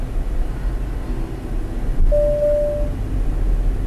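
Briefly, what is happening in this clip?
A car's engine and road noise heard from inside the cabin: a steady low rumble while the car slows.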